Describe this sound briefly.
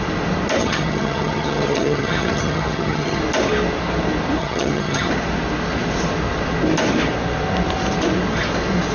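ARTAS robotic hair-transplant system harvesting follicular units.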